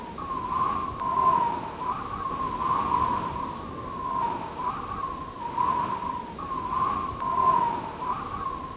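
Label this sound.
tone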